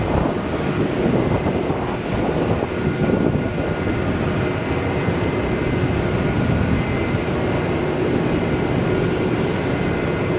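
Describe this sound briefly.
Twin GE90 turbofans of a Boeing 777 at takeoff thrust during climb-out: a loud steady rush of jet noise with a few steady whining tones.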